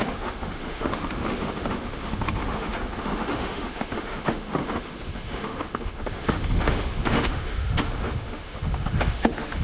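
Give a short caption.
Mountain bike descending a rocky trail: tyres crunching over rock and loose gravel, with frequent knocks and rattles from the bike over rough ground, and wind noise on the microphone.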